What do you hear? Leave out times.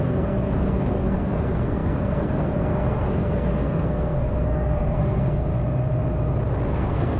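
Helicopter engine and main rotor running steadily, heard from inside the cabin with the doors open, with a steady whine over a low hum.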